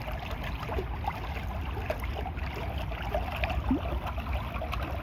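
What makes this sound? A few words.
stream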